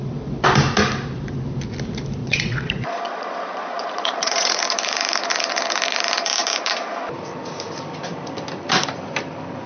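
A fork beating eggs in a plastic container: a fast run of light clicking and scraping for about three seconds in the middle, with a few separate knocks before and after.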